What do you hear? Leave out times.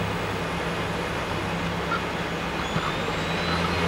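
Steady background hiss over a low electrical hum, with a few faint rising whistles.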